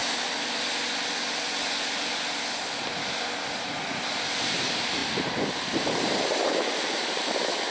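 Steady outdoor hiss with a faint steady hum, and ski edges scraping over hard-packed snow as a giant slalom racer carves past, loudest and roughest about five and a half to seven and a half seconds in.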